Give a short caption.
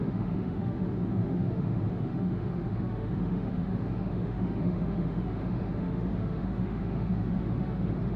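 Steady low rumble of tyres and engine heard from inside a moving car's cabin, unchanging throughout.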